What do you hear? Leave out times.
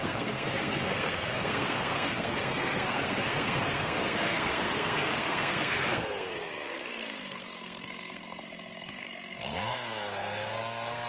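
Stihl MS 382 two-stroke chainsaw ripping lengthwise through a log at full throttle.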